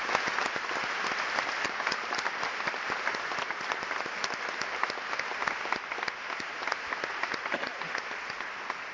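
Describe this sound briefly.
Large concert-hall audience applauding.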